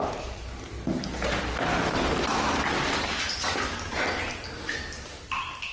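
Footsteps of sneakers on a gritty concrete floor: a handful of uneven steps with scuffing and crunching of grit underfoot, the loudest scraping in the middle.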